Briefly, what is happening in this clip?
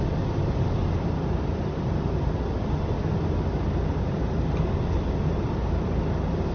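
Steady low rumble of vehicle engines heard from inside a car's cabin, with a heavy lorry's diesel close in front.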